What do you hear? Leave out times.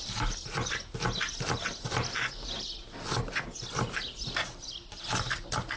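Hands-on food preparation.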